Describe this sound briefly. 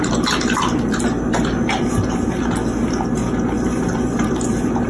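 Blue Heeler licking and lapping at a stainless steel food bowl.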